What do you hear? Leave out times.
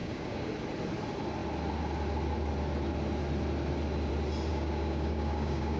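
S-Bahn commuter train running along the platform: a steady rail running noise that grows louder.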